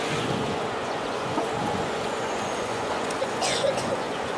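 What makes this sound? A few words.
ambient noise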